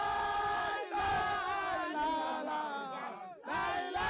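A group of men chanting loudly together in unison, holding long notes in phrases broken by a short breath about a second in and another just before the end.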